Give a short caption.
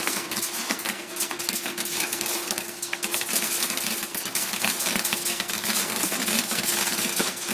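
Fluorite stones rattling and clattering continuously as they pour through an optical color sorter machine, over a steady machine hum.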